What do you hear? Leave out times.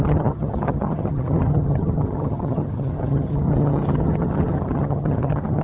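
Motorcycle engine running at road speed, heard from on board, with wind buffeting the microphone.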